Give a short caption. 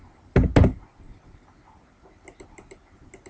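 Computer keyboard keystrokes and mouse clicks, scattered small clicks.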